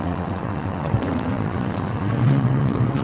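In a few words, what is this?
car engine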